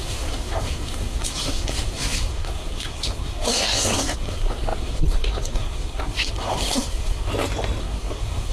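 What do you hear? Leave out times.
Close-miked eating of soft pig brains in chili sauce: irregular wet biting and chewing noises, with a few longer noisy bursts.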